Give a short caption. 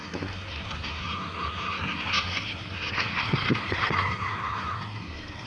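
Battery-powered toy steam locomotive running on a plastic track loop, a steady whir.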